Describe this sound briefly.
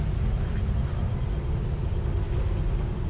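Steady low rumble with no clear rhythm or pitch.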